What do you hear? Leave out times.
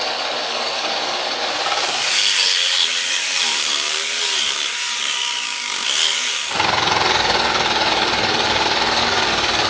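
Jigsaw running steadily as it cuts through a vinyl floor plank.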